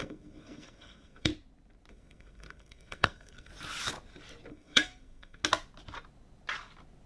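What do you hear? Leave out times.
Plastic CD jewel case being handled: several sharp plastic clicks and snaps as the case is opened and the disc is worked off its centre hub.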